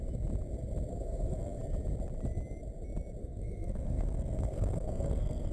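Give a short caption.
Airflow buffeting the microphone of a camera mounted on a paraglider in flight: a loud, rough rush of low wind noise.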